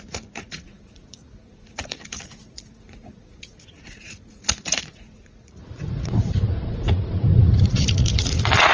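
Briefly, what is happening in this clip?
A utility knife blade shaving dry bars of soap. It starts with faint crisp crackles and ticks as a pale bar is pared.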